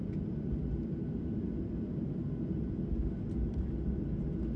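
Boeing 737-700's CFM56-7B engines running at taxi power, heard from inside the cabin as a steady low rumble while the jet taxis.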